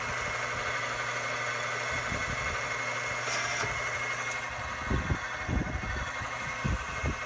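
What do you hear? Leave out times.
Homemade treadmill-roller wire stripper driven by an old 110-volt electric fan motor, running steadily with a constant hum.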